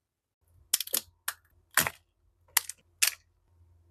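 About six sharp, irregular clicks and knocks from kitchen items being handled: a ceramic bowl of chopped chocolate and a plastic cup. A faint low hum runs beneath.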